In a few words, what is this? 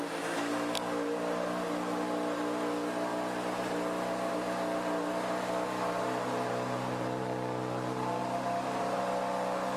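motorcycle engine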